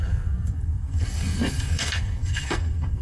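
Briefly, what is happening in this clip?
Computer expansion cards being handled and set down on a wooden workbench.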